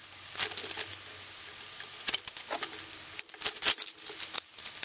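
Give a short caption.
Small clicks and taps from handling an LED lamp's bare LED circuit board and plastic housing on a workbench. The clicks are irregular.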